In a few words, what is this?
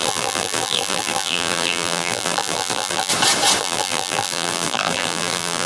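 rubbing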